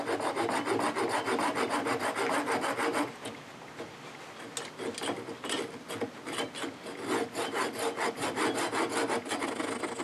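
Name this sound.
hand saw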